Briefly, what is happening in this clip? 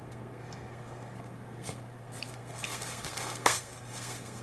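Eating sounds.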